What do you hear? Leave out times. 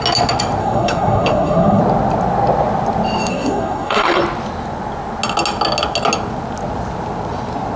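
Profile router bit being fitted into a machine spindle's collet and the collet nut tightened with a wrench: a series of sharp metal clicks and clinks.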